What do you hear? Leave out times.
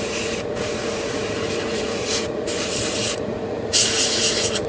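Airbrush spraying gunmetal metallic paint: a steady hiss of air and paint that cuts out briefly each time the trigger is released between passes.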